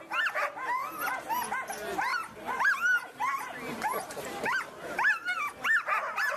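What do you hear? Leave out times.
Many harnessed sled dogs barking and yipping together in a dense, overlapping chorus of short rising-and-falling calls.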